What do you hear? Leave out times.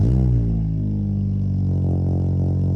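A car engine with a straight-piped exhaust is started from cold.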